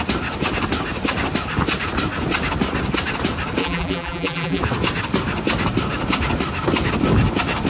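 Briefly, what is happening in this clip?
GWR 4575-class Prairie tank 5552, a two-cylinder 2-6-2T steam locomotive, working its train along the line with a steady, even exhaust beat and the running noise of the train. Wind blows across the microphone.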